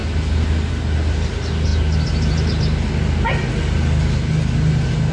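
A dog gives one short, sharp yip about three seconds in, over a steady low hum. A quick run of faint high chirps comes about a second before it.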